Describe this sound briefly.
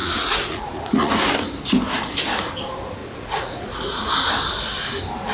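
Black marker tip rubbing across paper in short drawing strokes.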